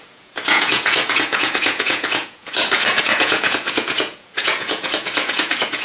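Overhand shuffle of a deck of playing cards: faint, quick patters of cards slapping off the deck, in three runs of about two seconds each after a short first one, with brief pauses between them.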